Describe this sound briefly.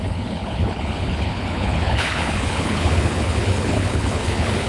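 750 mm narrow-gauge steam locomotive 99 4632 and its train of wooden coaches running past, growing louder as it approaches.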